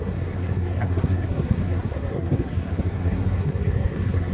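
Steady low hum of a fishing boat's machinery running, with one short click about a second in.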